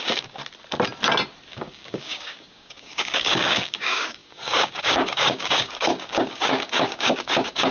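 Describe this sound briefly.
Large kitchen knife shredding a head of white cabbage on a wooden board: a few separate cuts.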